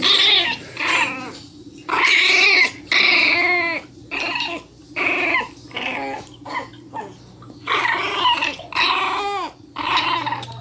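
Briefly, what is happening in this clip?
Miniature pinscher puppies growling in quick bursts, with short high yelps, as they tug at a toy together in rough play.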